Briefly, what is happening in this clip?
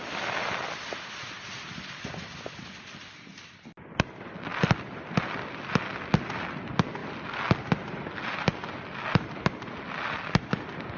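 Aerial fireworks going off: a rapid, irregular string of sharp bangs over continuous crackling.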